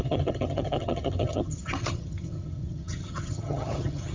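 Metal earring post scraped rapidly back and forth on a black jeweller's testing stone, a fast scratching of about ten strokes a second for the first second and a half, then a single click and a few lighter scrapes. The post is being scratched on the stone to leave a streak for testing the metal.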